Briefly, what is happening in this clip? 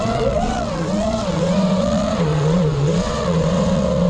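An engine running steadily.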